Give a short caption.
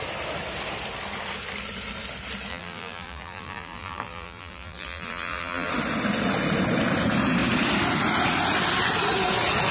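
Zero FX electric dirt bike ridden off-road, its tyres on dirt and through muddy water.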